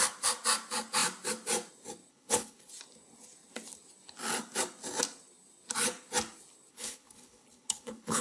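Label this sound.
vegetable peeler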